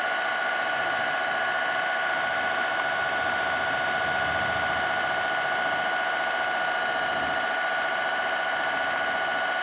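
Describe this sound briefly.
Brushless electric motor of a scale model tugboat running at a constant speed under tow load: a steady high whine made of several fixed tones.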